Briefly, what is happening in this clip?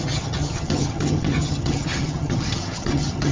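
Chalk writing on a chalkboard: a run of faint, irregular taps and scratches as a word is written out stroke by stroke.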